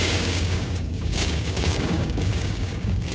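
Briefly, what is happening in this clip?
Torrential rain drumming on a car's roof and windshield, heard from inside the cabin, over the low rumble of the car moving in traffic. The downpour swells and eases in surges.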